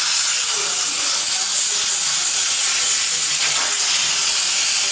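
Compressed-air blow gun hissing steadily as it blows through a Yamaha XMAX 400 air filter element, checking the filter, which is still clean.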